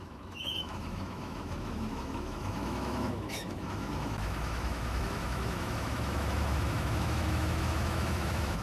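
Small bus's diesel engine running with road noise, heard from inside the cabin, the low rumble growing gradually louder.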